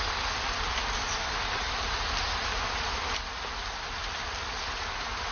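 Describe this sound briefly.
Heavy rain falling steadily, a dense, even hiss with a low rumble underneath.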